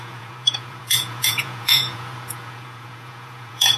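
A utensil clinking and knocking against a glass mixing bowl as cookie batter is scraped and stirred. There are about six short, ringing clinks at uneven intervals, most in the first two seconds and one near the end.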